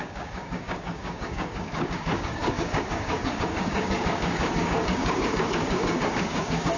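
Andrew Barclay 0-6-0 saddle tank steam locomotive passing close by, hissing steam over a fast run of sharp rhythmic beats. It grows louder as it comes alongside, is loudest through the middle, and eases off slightly near the end.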